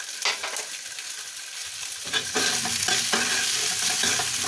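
Tomato wedges, onion quarters and garlic cloves sizzling in oil in a nonstick frying pan. About two seconds in, a utensil starts stirring them around the pan, with repeated scrapes and knocks over the sizzle.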